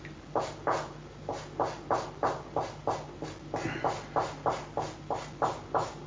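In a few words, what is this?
marker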